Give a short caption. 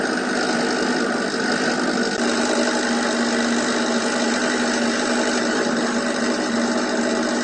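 Scroll saw running steadily, its fine blade cutting curves in a block of wood.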